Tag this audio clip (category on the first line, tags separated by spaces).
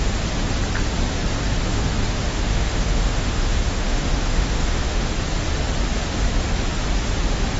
Soundscapes > Nature
sound-installation soundscape